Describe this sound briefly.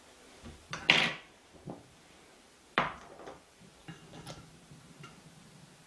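Fly-tying handling noises at the vise: a few short scraping and clicking sounds from tools and materials being handled.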